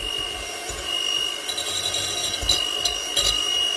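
Electric hand mixer running steadily, its beaters whisking eggs and coconut milk in a glass bowl, with a steady high motor whine and a few brief rattles of the beaters against the glass.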